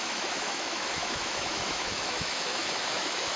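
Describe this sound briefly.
Steady rushing of a waterfall.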